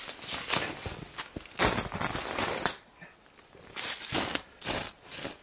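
Winter clothing rustling and swishing as a jacket is pulled off, in a run of irregular bursts, the loudest a second-long swish about one and a half seconds in. Shorter crunches and rustles follow as the man moves about in the snow.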